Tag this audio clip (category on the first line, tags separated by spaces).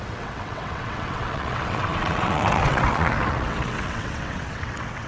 Sound effects > Vehicles
automobile car outside vehicle